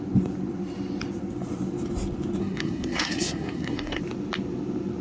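Steady low hum in a small room, with a scattering of soft clicks and rustles.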